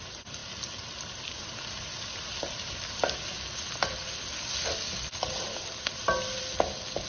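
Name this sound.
frying onions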